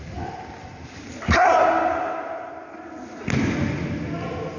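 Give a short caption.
Karate kata Heian Godan performed by two karateka.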